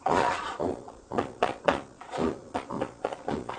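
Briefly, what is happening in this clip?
Wooden spatula stirring and beating a thick potato purée in a saucepan.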